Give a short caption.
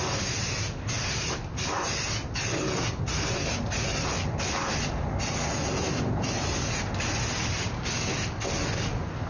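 Rattle can of etch primer spraying in many short bursts: a hiss broken by frequent brief gaps and three longer pauses.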